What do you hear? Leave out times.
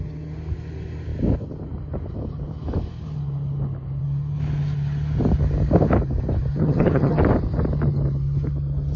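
Toyota Tacoma pickup's engine running at low, steady revs as it drives over rough dirt ground.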